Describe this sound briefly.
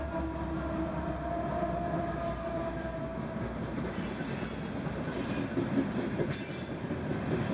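Diesel-hauled freight train approaching: the locomotive's engine drone grows steadily louder, with wheel and rail noise building as it nears.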